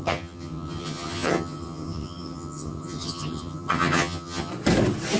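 Milk splashing into a bowl of mashed potatoes as more is poured in, quietly. A few faint clicks and knocks: a sharp one about one and a half seconds in and a small cluster near the end.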